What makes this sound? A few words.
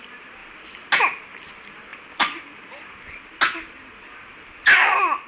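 cough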